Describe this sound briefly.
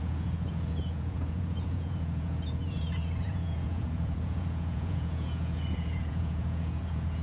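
Boat's engine running steadily, a low drone, with wind on the microphone; gulls following the boat call now and then, high and faint above it.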